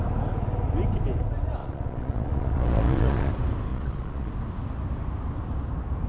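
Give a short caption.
City street ambience: steady traffic noise with low rumble, and indistinct voices of passers-by in the background.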